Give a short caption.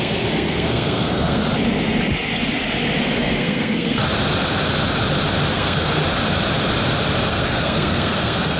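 Underground stream cascading through a cave rift, a steady loud rush of falling water.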